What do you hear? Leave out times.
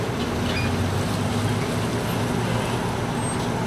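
Road traffic with car engines running as cars wait at the crossing, one pulling up close by, under a steady low hum with scattered faint clicks.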